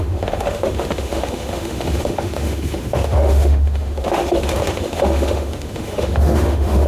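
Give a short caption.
Dehydrated gym chalk, soaked with dishwasher tablets and dried, crushed and crumbled between bare hands.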